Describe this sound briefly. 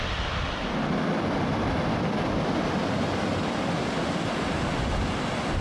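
Shirahige Falls, many thin streams pouring down a cliff into the river, giving a steady rushing hiss of falling water. Gusts of wind rumble on the microphone now and then.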